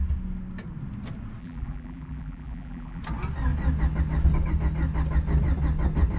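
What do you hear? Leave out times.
Starter motor cranking a turbocharged Honda D16 four-cylinder in three tries.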